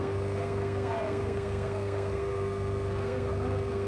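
Outboard motor on a small tourist boat running at steady speed, an even drone with a constant hum, with a man's voice talking under it.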